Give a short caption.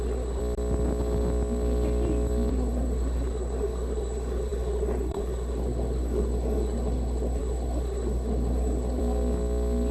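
Steady low electrical mains hum with a ladder of overtones and a thin, steady high whine, with a few faint, brief noises over it.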